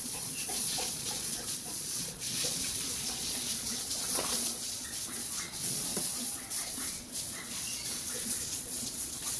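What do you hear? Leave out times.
Water spraying from a hose over pigs and the wet floor of their pen, a steady hiss, as the pigs are hosed down for their bath.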